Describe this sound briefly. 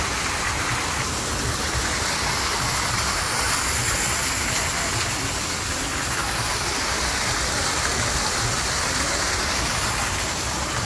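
Steady rushing noise, an even hiss over a low rumble, unbroken throughout.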